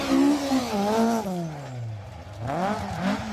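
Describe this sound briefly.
Rally car engines revving hard past the microphone. The pitch climbs and drops again and again as the drivers change gear and lift off through the bends.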